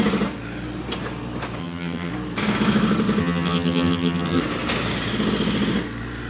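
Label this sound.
excavator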